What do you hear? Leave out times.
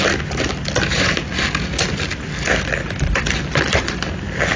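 Plastic toy packaging being unwrapped by hand.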